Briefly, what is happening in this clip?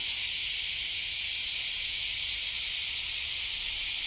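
Steady chorus of summer cicadas: an unbroken high, hiss-like drone that does not change, over a low rumble on the microphone.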